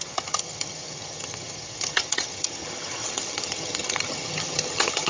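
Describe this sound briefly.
Small twig campfire crackling faintly, with a few sharp, scattered pops.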